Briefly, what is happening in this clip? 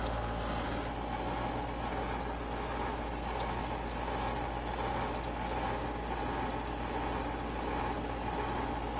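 Outdoor air-conditioning condensing unit running steadily: a constant compressor hum with the condenser fan whirring. The unit is back in operation on a newly replaced run capacitor.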